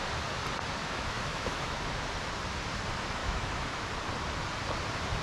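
Steady rush of water through a mountain forest, with a faint click or two from footsteps on the trail, the clearest about a second in.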